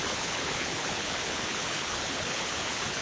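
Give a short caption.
Steady, loud rushing hiss of air streaming past a wing-mounted camera in flight, with no pitch and no change throughout.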